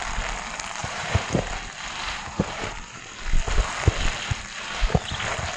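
Footsteps crunching through fresh snow at a walking pace, each step a short crunch with a soft low thud.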